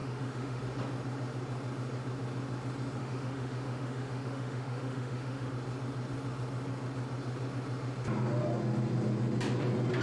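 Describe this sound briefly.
Steady low running hum of a 35mm Century projector with a burning carbon arc lamphouse.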